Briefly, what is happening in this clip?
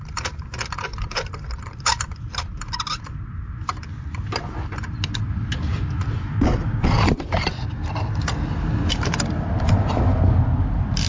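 Hand tools working on the engine: a long run of sharp metallic clicks and scrapes, like a ratchet and sockets being worked.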